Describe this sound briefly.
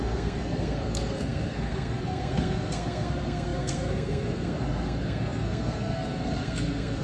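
Close-up chewing of crisp green mango.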